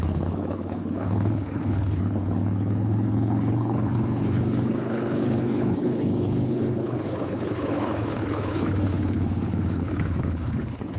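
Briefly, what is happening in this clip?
2005 Big Dog Ridgeback's S&S 117 V-twin, cammed and fitted with a chrome dual SuperTrap exhaust, idling with a fast, even pulsing beat.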